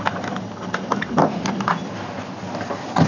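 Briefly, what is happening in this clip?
Irregular sharp plastic clicks and snaps as a Dell laptop battery's plastic case is pried apart at its seam, its snap-fit clips releasing one at a time, with rubbing and handling of the plastic between.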